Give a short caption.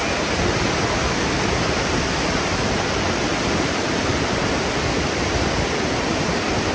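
Ocean surf washing onto a sandy beach: a steady, even wash of waves.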